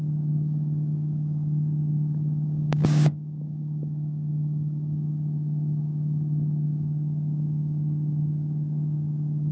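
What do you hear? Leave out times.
Motorboat engine running steadily under way while towing, a constant low drone.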